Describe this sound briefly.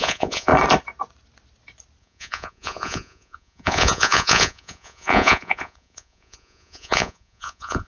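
A tarot deck being shuffled by hand: repeated bursts of card rustling with short pauses between, and a few sharp snaps.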